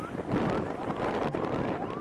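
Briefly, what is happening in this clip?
Vehicle siren yelping.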